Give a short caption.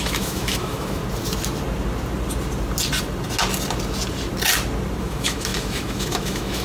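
Paper wrapper on a stick of butter crinkling and rustling as it is peeled off. The crackles come at scattered moments.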